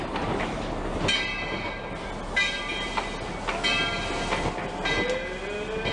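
Narrow-gauge passenger cars rolling slowly past, steel wheels clicking over the rail joints, with short high-pitched squeals from the wheels coming again and again, about every second and a half.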